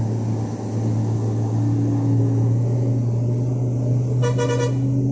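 Diesel bus engine running steadily under load, heard from inside the driver's cabin as a loud, steady drone. About four and a half seconds in, a horn sounds once, briefly.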